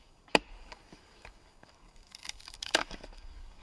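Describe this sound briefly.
Hatchet chopping and splitting small firewood against a log.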